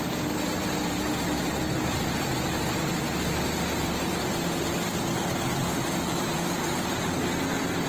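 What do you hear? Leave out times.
Hino 500 concrete mixer truck's diesel engine running steadily under load while its drum turns and discharges concrete down the chute into a tremie hopper.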